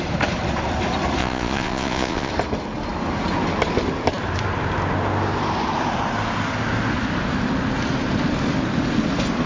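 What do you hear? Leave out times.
Tatra trams running on street track.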